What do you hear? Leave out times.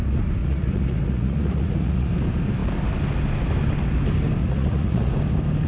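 Suzuki V-Strom motorcycle engine running steadily while riding, mixed with wind rushing over the microphone.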